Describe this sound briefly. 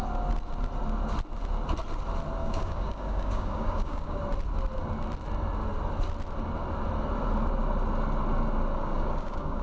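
Interior ride noise of a Scania CityWide Euro 6 city bus with a ZF automatic gearbox on the move: a steady low engine and road rumble with frequent small rattles and knocks from the body and fittings.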